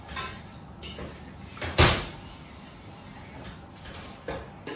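Kitchen clatter: one loud, sharp knock about one and a half seconds in, with a few lighter clicks and taps around it.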